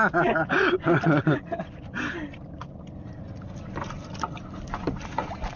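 Fishing net being hauled by hand into a small wooden outrigger boat: soft rustling with scattered small clicks and knocks as the net comes over the side.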